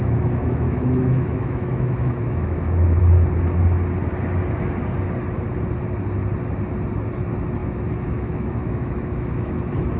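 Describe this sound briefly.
Steady low rumble of city traffic with a constant hum running through it.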